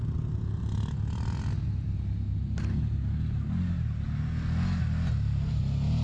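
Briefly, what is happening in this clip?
Side-by-side UTV engine running with a steady low drone, its pitch shifting as it drives over dirt.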